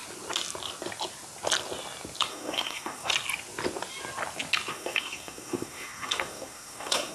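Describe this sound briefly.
A person chewing mouthfuls of fried eel, eel curry and rice with crispy fried topping close to the microphone.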